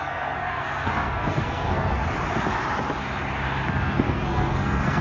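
Road traffic on the bridge: a steady hiss of passing vehicles, with a car's engine hum coming closer and growing louder over the last couple of seconds.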